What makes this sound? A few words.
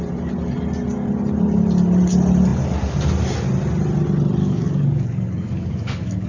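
vehicle engine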